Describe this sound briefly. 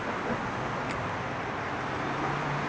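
Steady outdoor background noise: an even hiss with a faint low hum underneath.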